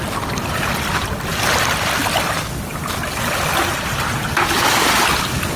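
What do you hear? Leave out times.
Low, steady noise of calm shallow seawater and wind at the water's edge.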